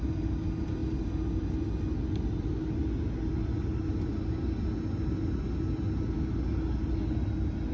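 Cabin noise of a Boeing 737-800 on approach: its CFM56-7B turbofan engines and the airflow over the fuselage make a steady low rumble with a constant hum.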